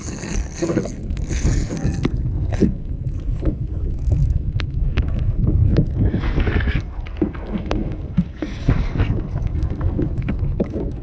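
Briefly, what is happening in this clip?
Wind rumbling on the microphone on a sea kayak, with scattered clicks and knocks and a few short bursts of hiss.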